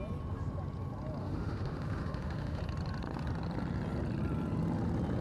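A Yamaha FJR1300's inline-four engine runs steadily at cruising speed, mixed with wind rush on the bike-mounted microphone. There is a single short tap a little past the middle.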